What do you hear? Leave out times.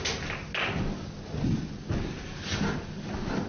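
Snooker cue tip striking the cue ball.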